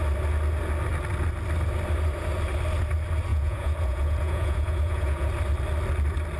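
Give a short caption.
Wind buffeting the onboard camera's microphone and the engineless soapbox cart's wheels rumbling on tarmac as it coasts downhill at speed.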